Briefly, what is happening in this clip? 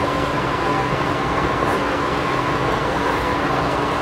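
Steady running noise inside a light rail car moving slowly, a constant rumble carrying a low hum and a higher steady tone from the car's equipment.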